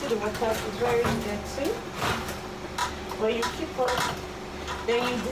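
Irregular light clicks and knocks of a hairbrush and hands against a plastic basin while a wig is washed and detangled in shampoo water.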